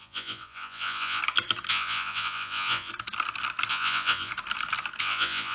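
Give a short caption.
Typing on a White Shark Spartan tenkeyless mechanical keyboard with Outemu Blue clicky switches.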